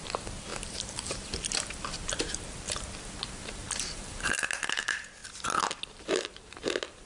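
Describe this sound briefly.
Close-miked biting and crunching of hard white chalk-like sticks.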